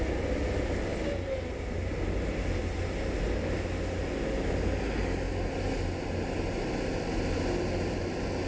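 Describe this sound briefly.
Heavy diesel earthmoving machinery running steadily under load.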